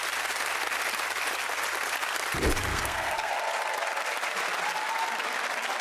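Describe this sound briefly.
Studio audience applauding.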